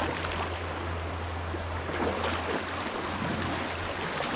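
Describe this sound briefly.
Fast river water rushing through shoals around a kayak, with irregular splashes from paddle strokes and chop against the hull.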